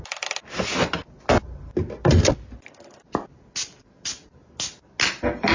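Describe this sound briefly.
Bathroom items being handled and set down on hard surfaces: a string of short clicks, taps and knocks of plastic and ceramic pieces.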